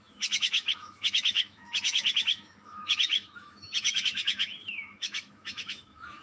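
Myna calling close by: a string of short bursts of rapid chattering notes, with a brief falling whistle about four and a half seconds in.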